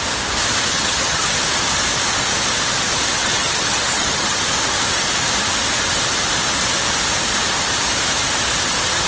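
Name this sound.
waterfall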